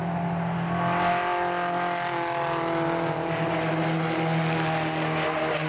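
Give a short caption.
Racing car engines running hard on a circuit: a steady engine note throughout.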